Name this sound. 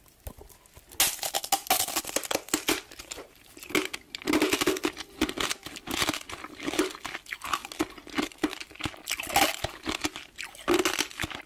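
crunching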